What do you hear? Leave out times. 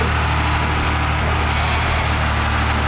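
John Deere 2840's diesel tractor engine running steadily while the front-end loader bucket is raised, dumped and lowered, trying out the hydraulics after a cleaned screen and new filter.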